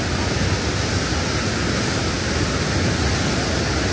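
Steady rushing noise with an uneven low rumble from wind buffeting the phone's microphone.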